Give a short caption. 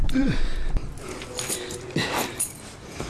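A bunch of keys on a clip jingling and clicking as it is pulled out of a pocket.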